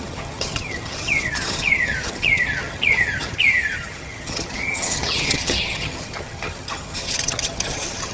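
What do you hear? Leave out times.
A bird calling.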